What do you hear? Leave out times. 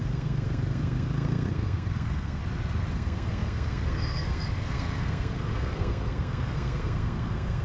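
Motorcycles, scooters and small cars idling and pulling away in a stream of traffic.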